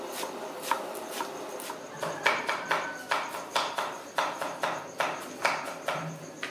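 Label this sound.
knife chopping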